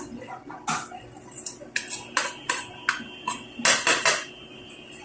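Wooden spatula stirring and turning chunks of pork in a stainless steel pot, with irregular scrapes and knocks against the metal; two sharper knocks come about three and a half seconds in.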